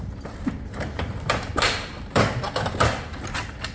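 A handful of sharp plastic clicks and knocks as parts of a Samsung 360 ceiling cassette air conditioner are unclipped and pulled out by hand. The loudest come a little past the middle.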